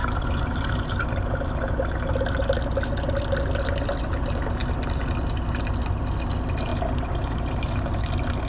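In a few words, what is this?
pouring liquid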